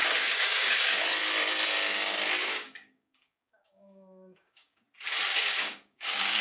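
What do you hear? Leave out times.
Cordless impact wrench spinning nuts down onto bolts, run in four goes.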